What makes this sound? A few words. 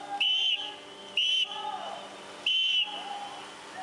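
whistle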